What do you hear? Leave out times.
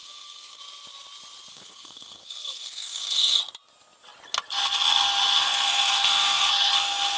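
Power tools cutting aluminium in three separate takes. First a mitre saw cutting aluminium plate with a steady whine.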